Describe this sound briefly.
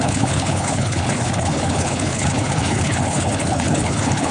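Big engine of a lifted Chevy S-10 mud truck on tractor tires, idling steadily and loudly with no revving.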